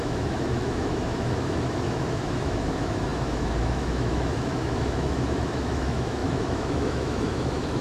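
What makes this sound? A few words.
river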